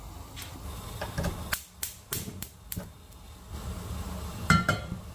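Sharp metallic knocks and clicks at a gas stove: several in the first three seconds, then a louder clink with a short ring near the end. A low steady rumble from the lit gas burner runs underneath.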